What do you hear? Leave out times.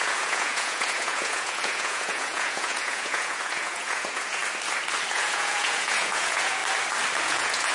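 Audience applauding steadily, a dense patter of many hands clapping.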